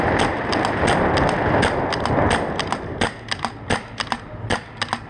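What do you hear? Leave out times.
Pump paintball markers firing across the field.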